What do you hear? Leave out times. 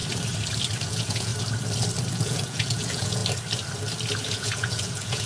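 Steady running water splashing.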